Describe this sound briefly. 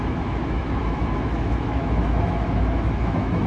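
Running noise of a Yokohama Municipal Subway 3000S-series train with Mitsubishi IGBT-VVVF control, heard from inside the car in a tunnel: a steady rumble of wheels and running gear on the rails.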